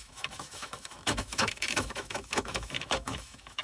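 Plastic instrument-cluster trim bezel of a Jeep Grand Cherokee dash being lined up and pushed into place by hand. There are about four sharp plastic clicks and knocks, from about a second in to about three seconds in.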